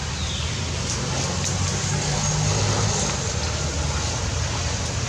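Steady outdoor background: a low rumble with hiss over it. A short falling whistle comes just after the start.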